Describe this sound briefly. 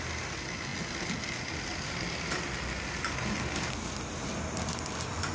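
Model streetcars running on a layout under DCC control: small electric motors whining steadily, with a crackly hiss from wheels and trolley poles on track and wire, and scattered sharp clicks.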